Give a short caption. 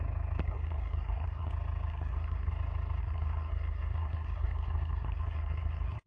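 International 845XL tractor's diesel engine running steadily at idle.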